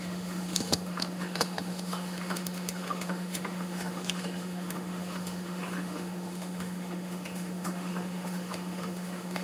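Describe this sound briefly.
Newborn Ragdoll kittens suckling at their mother: small wet clicks and smacks scattered irregularly over a steady low hum.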